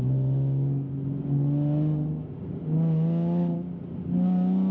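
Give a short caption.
Nissan 370Z's 3.7-litre V6 engine and exhaust revved in a series of throttle applications, loading and unloading the drivetrain.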